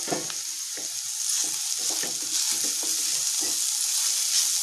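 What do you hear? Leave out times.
Chopped urad (black gram) leaves and onion sizzling in hot oil in a kadhai, with a steady hiss throughout. A couple of sharp clicks come early.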